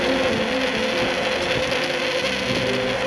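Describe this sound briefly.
Bicycle dog trailer rolling along a road: steady tyre, rattle and wind noise, with a steady hum running underneath.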